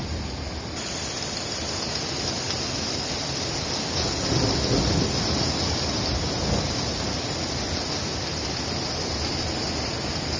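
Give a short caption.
Heavy rain pouring steadily in a thunderstorm.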